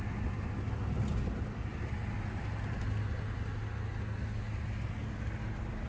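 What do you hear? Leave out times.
Steady road and engine rumble inside the cabin of a moving car, heard from the back seat.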